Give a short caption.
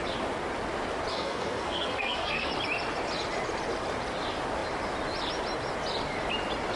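Mountain stream rushing steadily over rocks in small rapids.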